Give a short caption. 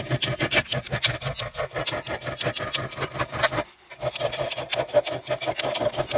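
Hand file scraping back and forth across the rusty cast-metal part of an old vice clamped in a bench vice, in quick repeated strokes. The strokes stop briefly a few times.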